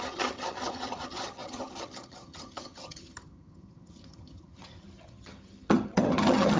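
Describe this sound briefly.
Salad being tossed in a stainless steel mixing bowl with a metal spoon and fork: repeated clinks and scrapes of metal on the bowl.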